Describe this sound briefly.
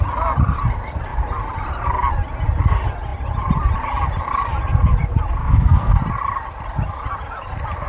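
A large flock of wild geese calling, with many honks overlapping into a continuous chorus.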